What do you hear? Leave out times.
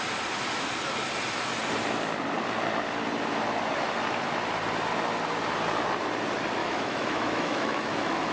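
Mi-8 helicopters' twin turboshaft engines and main rotors running loud and steady, one helicopter close by on the ground and others flying low overhead. The sound changes abruptly a few times along the way.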